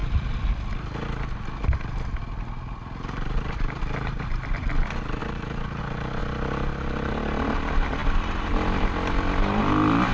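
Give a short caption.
Dirt bike engine running steadily.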